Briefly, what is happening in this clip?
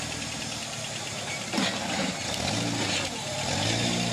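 Engines of off-road trial buggies revving up and down over and over as they are driven hard over obstacles.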